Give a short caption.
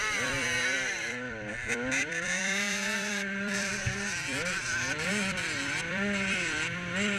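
KTM 85 two-stroke motocross bike's engine, heard close up from the bike itself, revving up and dropping back again and again as the rider works the throttle and gears over the ruts and jumps.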